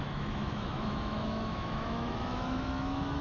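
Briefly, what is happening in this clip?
2018 Kawasaki ZX-6R's inline-four sportbike engine pulling hard out of a corner.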